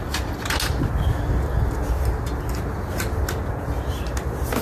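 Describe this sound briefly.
Scattered clicks and knocks of pins and latches being fitted to lock down the lid of a small motorcycle camping trailer.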